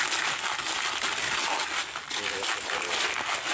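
Dried beans rattling and pouring over one another in a plastic tub as a ferret digs and thrashes through them, a dense run of small clicks, with a plastic bean bag crinkling.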